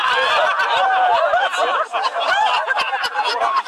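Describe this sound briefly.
A group of people laughing and shouting at once, many voices overlapping.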